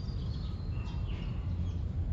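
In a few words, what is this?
bird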